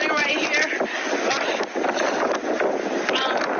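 Hurricane wind and rain blowing hard and steadily, with people's voices over it near the start and again near the end.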